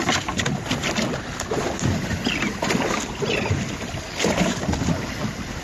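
Small boat rocking on the sea, water lapping at the hull with wind on the microphone, and scattered knocks and clicks on board; a sharp click about two seconds in and a louder knock a little past four seconds.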